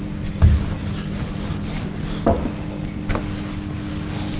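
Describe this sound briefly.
Knife and hands working vegetables on a wooden cutting board: faint rubbing with a few scattered knocks.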